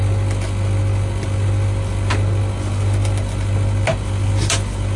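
A scalpel cutting around a pheasant's leg joint down to the bone gives a few faint ticks over a steady low hum, with two sharp clicks about four seconds in and half a second later.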